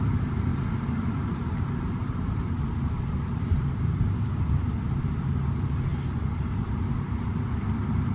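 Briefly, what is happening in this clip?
A steady low mechanical hum, unchanging throughout, with faint voices.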